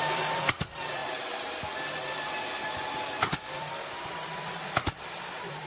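Pneumatic nail gun firing three times into pine boards, each shot a quick double crack. A steady machine drone runs underneath and fades out near the end.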